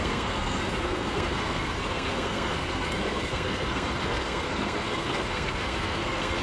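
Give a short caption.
Steady rushing of a shallow stream flowing over stones, with a low rumble underneath.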